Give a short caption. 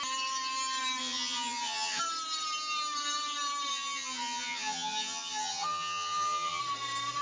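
A small high-speed rotary grinder with an abrasive stone grinding a metal keg rim and throwing sparks: a loud, steady high-pitched whine over a bright grinding hiss.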